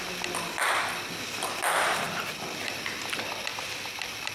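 Table tennis ball bounced repeatedly before a serve: light, sharp clicks a few times a second. Two louder, short noisy sounds come about one and two seconds in.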